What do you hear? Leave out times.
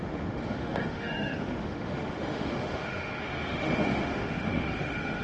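Steady rush of airflow over the microphone of a paraglider pilot in flight.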